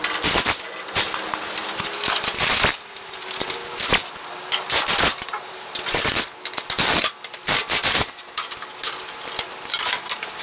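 Irregular sharp metallic clinks and clatters of hand tools and loose metal parts during a tractor fan-belt change.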